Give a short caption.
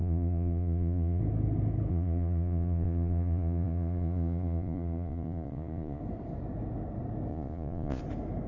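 Steady low rumble of a car driving.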